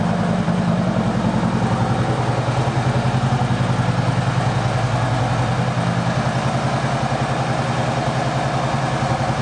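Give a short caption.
2009 Harley-Davidson Ultra Classic's Twin Cam 96 V-twin started through its aftermarket exhaust.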